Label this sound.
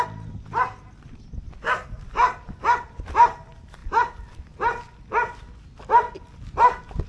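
dog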